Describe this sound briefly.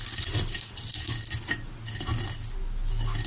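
Fried dried red chillies being crushed and rubbed with salt under the fingertips on a ceramic plate: dry crackling and gritty scraping in irregular bursts, with light clicks of fingers and chilli against the plate.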